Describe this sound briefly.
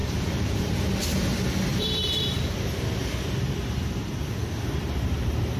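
Steady low rumble of motor traffic.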